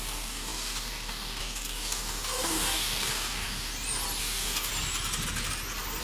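Radio-controlled racing cars running on a track, their motors whining in high tones that rise and fall as the cars accelerate, brake and pass, loudest about two and a half seconds in.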